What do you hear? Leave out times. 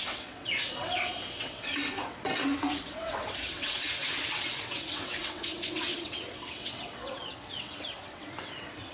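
Leaves and stems rustling as sour leaves are stripped from their stalks by hand into bowls.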